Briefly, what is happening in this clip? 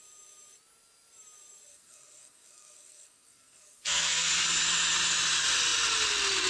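Angle grinder with a cutoff wheel, not a high-powered one, grinding a notch into a truck's cross member close to the differential.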